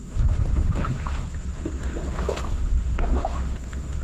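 Kayak paddle dipping and pulling through the water: irregular small splashes and drips, over a steady low rumble.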